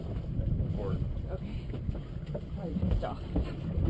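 Wind buffeting a boat-mounted action camera's microphone over a steady low rumble, with faint voices. Two heavy thumps come about three seconds in.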